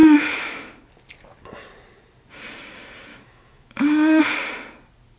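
A woman moaning in pain on two exhales, one at the start and one about three and a half seconds in, each trailing off into breath, with a breathy inhale between them. The pain comes from firm hand pressure on tender, tense rib and chest muscles.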